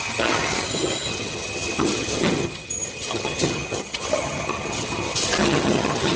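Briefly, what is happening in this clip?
Automatic cup-mask production line running: a steady mechanical clatter from the chain conveyor and mask fixtures.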